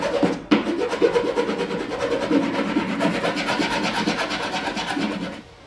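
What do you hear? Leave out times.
Flat metal hand file rasping across the edge of a small piece of thin solid wood in quick, repeated strokes.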